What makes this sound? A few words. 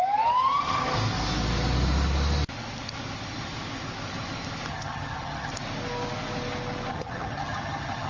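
fire truck siren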